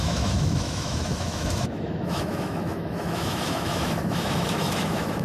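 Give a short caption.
SAME tractor's diesel engine running steadily under load, driving a front-mounted reaper binder as it cuts and ties standing wheat.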